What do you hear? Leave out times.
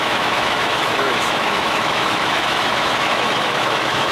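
Steady low noise of idling coach buses.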